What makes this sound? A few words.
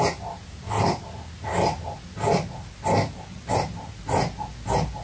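scissors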